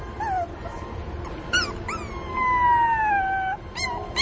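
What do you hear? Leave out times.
A puppy crying for its mother: long, high whines that fall in pitch, mixed with many short yelping whimpers.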